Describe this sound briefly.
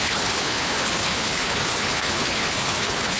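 Steady rain falling, an even hiss with scattered sharper drop ticks.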